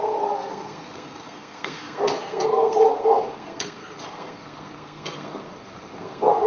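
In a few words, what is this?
animal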